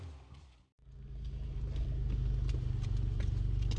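A 4x4's engine revving, rising and falling in pitch, fades out within the first second and the sound cuts off. Then an off-road 4x4's engine runs low and steady, heard from inside its cab, with scattered light clicks and knocks from the vehicle.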